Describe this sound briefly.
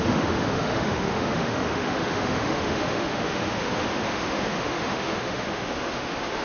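Ocean surf recording.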